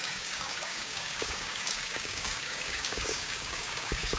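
Water running and splashing steadily from a stone cow-mouth spout into a small stone pool, with a few soft knocks in the second half.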